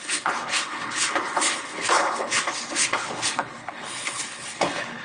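Phillips screwdriver turning a screw by hand into a plastic car bumper: irregular clicks and short scraping rubs as the screw cuts into the plastic, fading toward the end.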